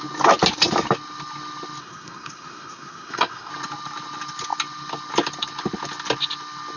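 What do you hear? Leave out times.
Scattered small clicks and taps of hands handling and fitting parts inside an opened welding inverter's metal case.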